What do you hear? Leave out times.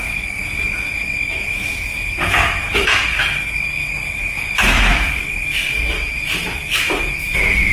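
Steady high cricket trill throughout.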